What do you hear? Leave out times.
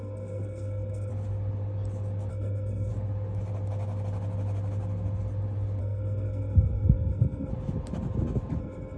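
A steady low hum with a few short, sharp clicks and taps.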